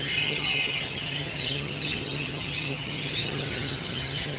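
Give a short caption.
Many small birds chirping at once in a steady, dense chorus.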